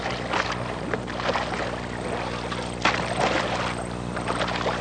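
Canoe paddle splashing in the water as the blade is braced on the surface in a support stroke: several short splashes, the sharpest about three seconds in, over a steady low hum.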